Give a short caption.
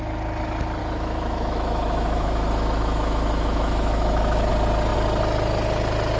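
Hyundai Grand Starex van's engine idling steadily.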